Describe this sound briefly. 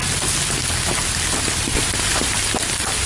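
Steady rain: a constant hiss with many separate drops striking close by.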